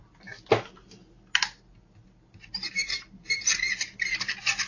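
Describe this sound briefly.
Soldering-gun work on a battery pack's protection board: scattered small clicks and scrapes as a screwdriver tip presses the wires onto the terminals.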